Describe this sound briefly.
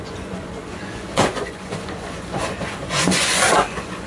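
Cardboard box being handled while unpacking: a sharp knock.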